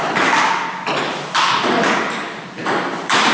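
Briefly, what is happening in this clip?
Table tennis rally: a celluloid ball clicking off bats and the table in quick, irregular strikes, echoing in a large hall.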